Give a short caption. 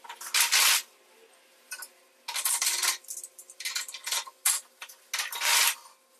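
Homemade bolted steel-plate lever clamp being worked by hand: a run of sharp metallic clicks and clinks from its pivots and jaws, with a few short metal-on-metal scrapes as it closes on steel tube on a steel table.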